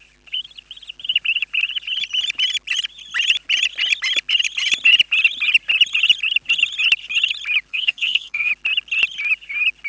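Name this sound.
budgerigar chick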